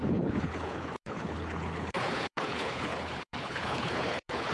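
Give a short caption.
Choppy river water and wind buffeting the microphone, over a low steady drone as a motor barge passes.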